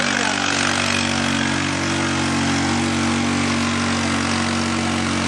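ATV engine running at steady, held revs under load while pulling a weighted sled.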